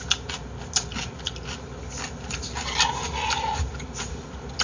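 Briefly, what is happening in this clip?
Close-miked chewing and crunching of kimchi, with small clicks of chopsticks and a metal spoon against bowls.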